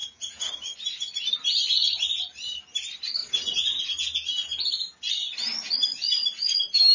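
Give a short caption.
Canaries and other small caged finches singing together.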